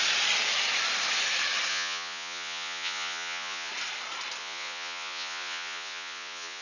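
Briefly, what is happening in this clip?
Heavy rain falling during a thunderstorm, a steady hiss with individual drops ticking on a nearby surface.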